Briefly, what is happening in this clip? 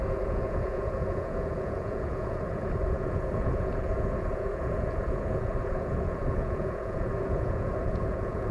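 Wind rushing over the microphone and tyres rolling on asphalt while riding an e-bike at a steady speed, with a steady whine from the bike's electric motor.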